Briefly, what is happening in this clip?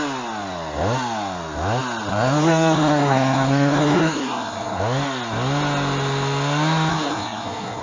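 Two-stroke chainsaw revved over and over.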